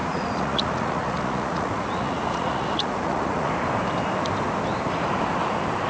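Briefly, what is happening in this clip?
Steady outdoor ambience at the beach, a soft even rush.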